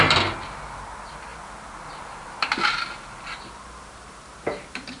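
A loud metallic clank, then lighter metal clinks and taps about two and a half seconds in and again near the end, from steel tools and parts being handled at a metal lathe's chuck.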